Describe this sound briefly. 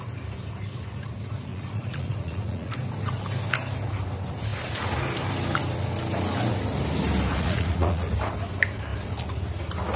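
A person chewing a mouthful of stir-fried shrimp and onion close to the microphone: soft, irregular wet mouth sounds with scattered small clicks, over a steady low hum.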